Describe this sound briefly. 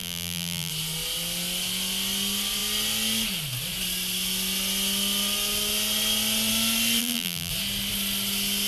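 2017 Suzuki GSX-R1000's inline-four engine under full load on a dyno, rising in pitch through the gears and dropping back briefly at each upshift. The first pull runs on the stock exhaust.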